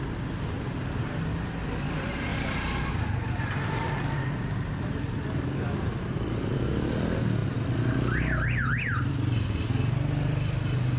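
Busy market street traffic: vehicle engines running steadily and passing. About eight seconds in, a short warbling alarm-like tone rises and falls three times in quick succession.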